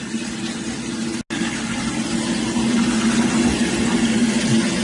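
A motor engine running steadily: a constant hum with hiss, cut off for an instant about one and a half seconds in, then louder.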